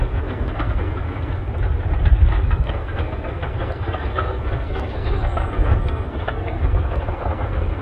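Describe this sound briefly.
Steam-hauled train running past at a distance, its carriage wheels clattering over the rail joints over a continuous low rumble.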